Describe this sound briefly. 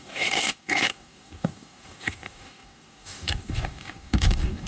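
Shed cat hair being pulled off a rubber grooming brush.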